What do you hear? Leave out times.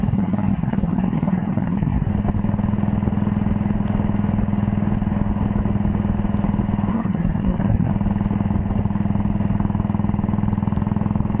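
1939 Red Panther Model 40's single-cylinder engine running at a steady cruising speed under way, its exhaust note holding one even pitch.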